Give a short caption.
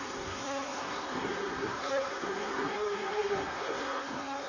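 A DIY CNC router cutting into a wooden board. Its spindle motor runs steadily with a thin high whine, while lower motor tones rise and fall in pitch as the axes change speed and direction.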